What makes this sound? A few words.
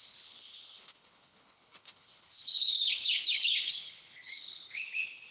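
songbird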